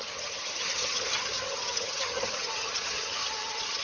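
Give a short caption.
Steady hiss of wind and rushing water around a sailing yacht under way in choppy sea.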